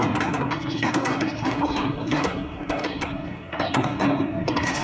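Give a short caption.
Corrugated sheet-steel sliding gate rumbling and rattling as it rolls along its ground track, with scattered metal clicks and knocks as the latch bolt is worked.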